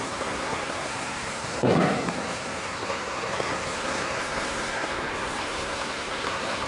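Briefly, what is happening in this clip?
Homemade set of ground fireworks (fountains and Bengal torches) burning with a steady rushing hiss.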